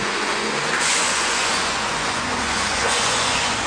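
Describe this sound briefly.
Cars driving slowly past on a street, engines running and tyres on the road.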